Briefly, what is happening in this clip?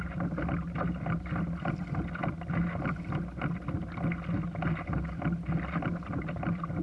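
Water rushing and splashing against the hull of a kayak under way: a steady churning noise with a low hum underneath.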